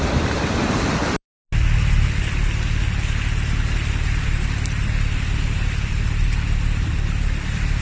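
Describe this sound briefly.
Floodwater rushing down a street in a heavy storm, with gusts of wind buffeting the microphone. After a sudden cut, a steady hiss of wind and rain. After another cut, a car driving through floodwater: a steady low engine drone in the cabin with the wash of water under it.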